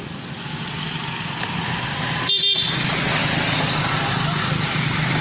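A road vehicle's engine running and slowly growing louder, with a horn giving a brief double toot about halfway through.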